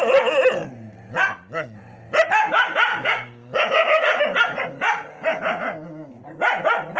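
Dogs barking excitedly in play, several bouts of quick barks with short pauses between them.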